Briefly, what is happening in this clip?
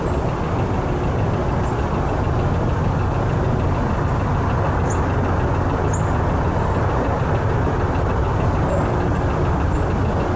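Distant diesel locomotive rumble, low and steady, slowly growing louder as a train approaches.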